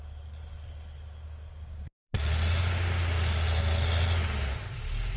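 Fendt 930 Vario tractor's six-cylinder diesel pulling an eight-furrow reversible plough under heavy load in wet soil, a steady deep engine drone. After a brief break about one and a half seconds in, the engine is much louder and closer, and its low note drops near the end.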